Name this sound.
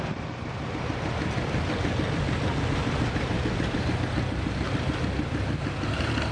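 tractor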